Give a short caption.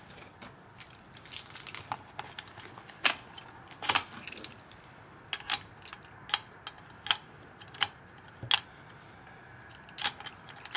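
Brass 7.5×54mm French rifle cartridges being handled, giving many light metallic clicks and clinks at irregular intervals.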